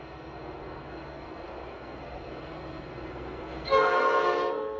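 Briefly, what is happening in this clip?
Two 81-class diesel-electric locomotives working hard up a grade with a heavy train, their engine rumble growing louder as they approach and pass.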